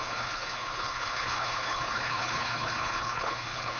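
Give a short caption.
South Bend metal lathe running, its motor and drive giving a steady hum with a thin whine.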